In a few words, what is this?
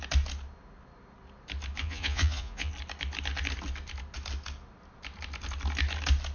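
keyboard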